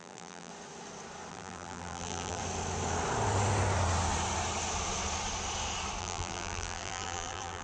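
A car passing close by on the road, its tyre and engine rumble swelling to loudest about three and a half seconds in, then slowly fading.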